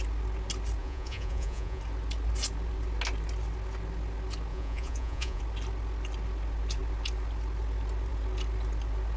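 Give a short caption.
Eating sounds.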